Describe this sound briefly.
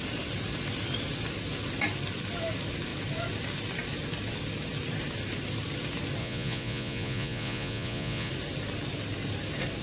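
Small whole fish frying in hot oil in a kadai, with a steady sizzle. A metal spatula stirs and scrapes them, and now and then clicks sharply against the pan.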